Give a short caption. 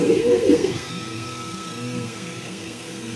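FLSUN T1 Pro delta 3D printer running a print job: its stepper motors whine in short, repeated rising-and-falling pitch sweeps as the print head moves, over a thin steady high tone.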